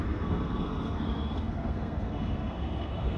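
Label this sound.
train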